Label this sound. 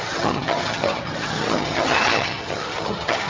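gym ambience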